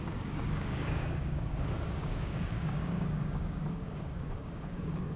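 Street traffic, with motorcycle engines running past in a steady hum that swells through the middle.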